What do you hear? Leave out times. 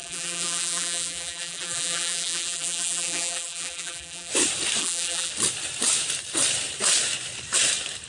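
Leaves and brush rustling.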